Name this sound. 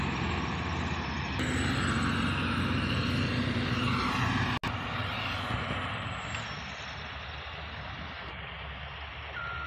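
motor grader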